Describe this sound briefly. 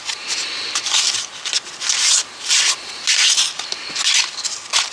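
A deck of Cardistry Fanning playing cards being handled, cut and flourished: quick, irregular clicks and snaps of card edges and faces against each other, with rustling in between.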